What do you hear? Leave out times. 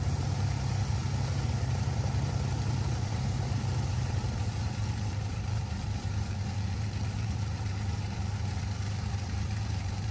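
de Havilland Mosquito's twin Rolls-Royce Merlin V12 engines running together at low power on a ground run, a steady, loud engine drone.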